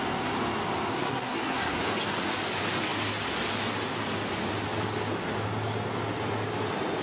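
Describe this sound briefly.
Articulated dump truck's diesel engine running steadily while its raised body tips a load of ore rock, which slides and clatters out.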